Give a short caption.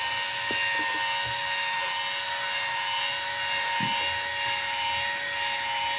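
Small electric motor of a model Krampe tipper trailer's tipping drive, whining steadily as it raises the dump bed.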